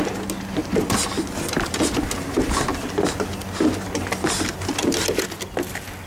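Footsteps crunching on grass and leaf litter, about two steps a second, over a faint steady low hum.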